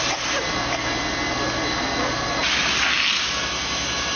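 Steady low rumble of a fire engine's diesel engine running, with two short bursts of hiss, one at the start and one about three seconds in.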